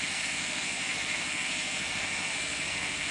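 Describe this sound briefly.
Band sawmill cutting lengthwise through a mango-wood log.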